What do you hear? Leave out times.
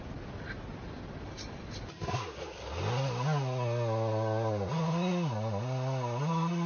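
Gas chainsaw bucking a fallen white oak log, the engine revving up and dropping as the chain bites in repeated bursts.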